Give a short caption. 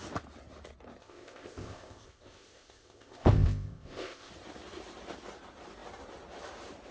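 Workshop handling noises: small knocks and shuffling.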